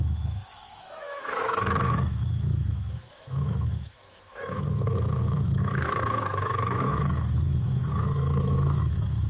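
Lion roaring: a string of long, deep roars with short breaks about a half, three and four seconds in, the last roar held about five seconds.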